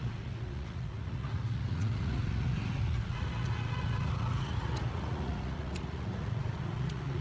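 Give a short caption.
Steady street traffic with a low engine rumble.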